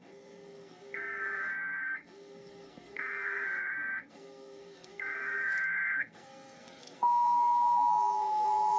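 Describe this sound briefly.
Sage EAS Endec sending an Emergency Alert System weekly test through the rack's speaker.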